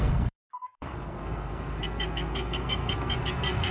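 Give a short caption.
Road vehicle driving, a steady heavy rumble of engine and road noise.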